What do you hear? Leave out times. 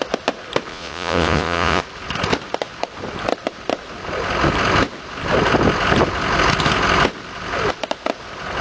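Fireworks display: many shells and rising stars launching and bursting, with rapid, overlapping bangs, pops and crackling.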